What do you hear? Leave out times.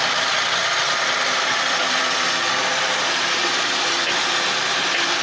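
Hitachi wheeled excavator's diesel engine running steadily as the machine digs and swings soil.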